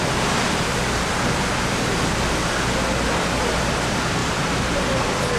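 Steady, even rushing background noise of a busy market, with faint distant voices.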